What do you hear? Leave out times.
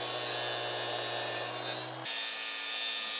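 Cordless angle grinder with a steel cutting wheel running steadily as it cuts through the steel tube of a tractor PTO shaft.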